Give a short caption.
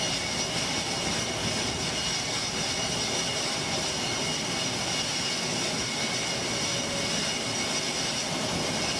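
Jet aircraft engines running steadily: an even rush of noise with high, constant whining tones.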